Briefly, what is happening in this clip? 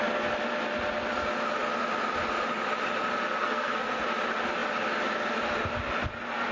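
Metal lathe running steadily, with a few steady tones, as a turning tool cuts along a 1/2-inch metal bar to reduce it to a .378-inch pivot pin.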